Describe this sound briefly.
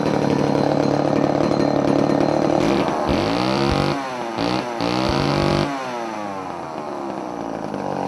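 Vintage Montgomery Ward Powr Kraft Professional 4.0 two-stroke chainsaw, made by Remington, running after a choked start.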